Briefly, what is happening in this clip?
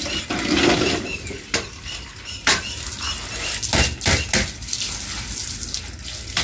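Water running from a garden hose over jamun fruit in a plastic colander and a steel bucket. Several sharp knocks and clanks come through it.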